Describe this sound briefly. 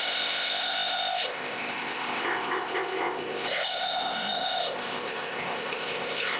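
Automated CNC line making Phillips screwdriver bits running.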